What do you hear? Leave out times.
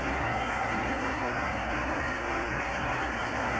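Two farm tractors' diesel engines running hard together under heavy load as they drag a fully loaded sugarcane trolley through soft field soil. The sound is loud and steady, with no changes in pace.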